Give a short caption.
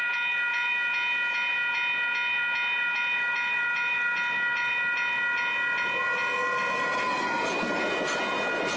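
A grade-crossing warning bell rings steadily and rapidly.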